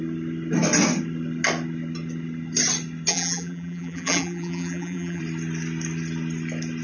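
Stainless-steel plates and utensils clanking: about five sharp knocks and clatters between a half and four and a half seconds in, over a steady low hum.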